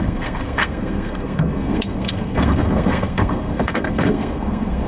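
Hard plastic interior trim clicking and knocking as the pillar trim panel and its retaining clips are worked by hand. The sound is a string of irregular sharp clicks, about eight, between a half and four seconds in.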